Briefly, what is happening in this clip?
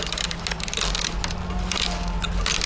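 Bamboo being split lengthwise into thin strips: dry, irregular crackling and splintering as the fibres tear apart.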